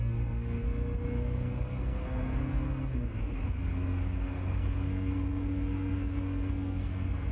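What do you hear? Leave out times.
Ford Pinto race car engine running hard on track, heard from the onboard camera. Its pitch climbs.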